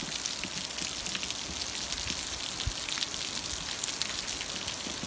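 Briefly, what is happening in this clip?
Steady rain falling on a street and off a roof edge: a dense hiss speckled with many fine drop clicks.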